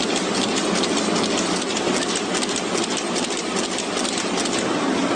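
Banknote printing and sheet-handling machinery running, a steady mechanical noise with rapid clicking that stops about four and a half seconds in.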